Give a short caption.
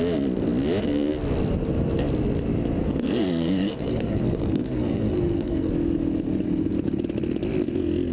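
Dirt bike engine running hard around a motocross track, its pitch rising and falling again and again as the rider opens and closes the throttle and shifts gears.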